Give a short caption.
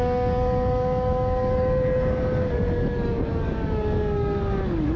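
Motorcycle engine heard from on board at speed, its note holding high and fairly steady with a few brief dips at gear changes.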